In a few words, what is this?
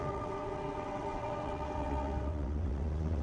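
train horn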